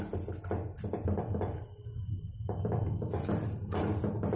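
Hands rubbing a wet spice paste into whole scored fish in a clear bowl: soft, irregular squishing and rubbing with light taps and clicks against the bowl.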